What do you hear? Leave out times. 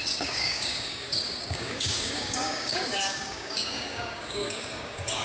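Basketball bouncing on a hardwood gym floor during play, with short sharp knocks and voices of players and spectators echoing in a large hall.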